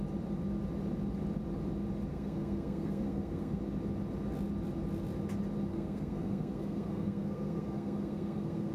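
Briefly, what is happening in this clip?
Steady drone of an Airbus A320's jet engines at taxi idle, heard inside the cabin as a constant low hum with a couple of held tones.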